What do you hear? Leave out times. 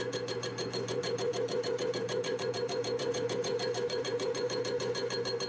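Machine tool running steadily, a constant whine with a fast, even rattle.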